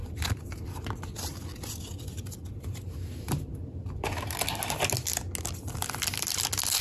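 Soft handling of trading cards, then, from a bit past halfway, the crinkling and tearing of a baseball card pack's foil wrapper, getting louder near the end.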